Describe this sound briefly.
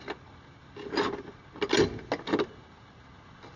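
Rummaging in a glass jar of tools and markers: items scrape and clatter against the glass and each other in several short bursts.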